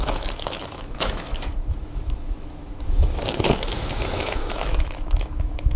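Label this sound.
plastic bag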